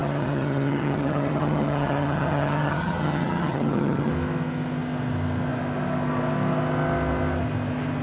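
Lamborghini Huracán's naturally aspirated 5.2-litre V10 pulling hard, heard from inside the cabin. Its pitch climbs, drops suddenly about three seconds in at an upshift, and climbs again. Near the end it falls away as the driver lifts off, with a quick rev blip of a downshift at the very end.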